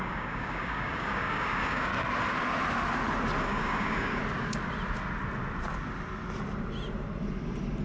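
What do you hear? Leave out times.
Road traffic.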